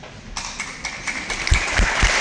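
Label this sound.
applause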